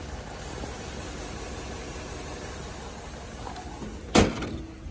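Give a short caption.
Ford F-150 pickup's engine idling steadily.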